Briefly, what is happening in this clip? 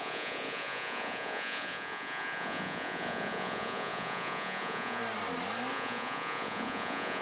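Trabant P60 rally car's two-stroke twin-cylinder engine revving hard, its pitch climbing and dropping again and again through gear changes as the car drives past on a special stage, in several passes cut one after another.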